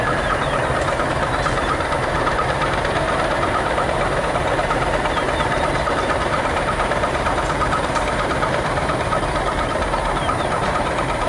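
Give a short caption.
CC 202 diesel-electric locomotive running as it hauls wagons slowly along the track, its engine giving a steady, even beat.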